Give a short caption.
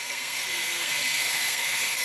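Large log band saw running and ripping a log lengthwise: a steady high-pitched whine over hiss.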